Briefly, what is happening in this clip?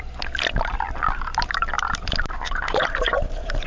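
Seawater splashing and sloshing around a camera at the surface as scuba divers jump in off a dive boat.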